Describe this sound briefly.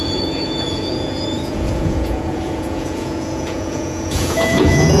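London Underground train standing at a station: a steady electrical hum with a faint high whine.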